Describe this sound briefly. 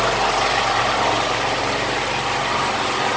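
Steady engine hum under a constant hiss.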